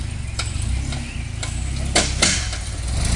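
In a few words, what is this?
SUV engine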